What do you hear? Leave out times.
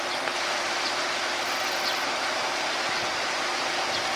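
Shallow stream running steadily over rocks.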